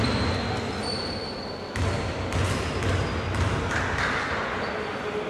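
Basketball game in an echoing gym hall: a ball bouncing on the court, with a few brief high squeaks over steady hall noise.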